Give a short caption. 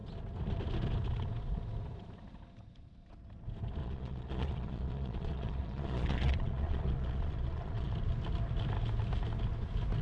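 Wind rumbling on the microphone of a camera riding on a moving bicycle, mixed with road noise.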